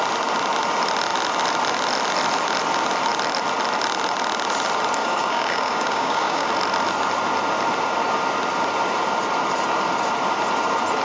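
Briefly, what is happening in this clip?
Western Star quad tipper truck's diesel engine running as the truck drives, heard under a steady, dense hiss of noise.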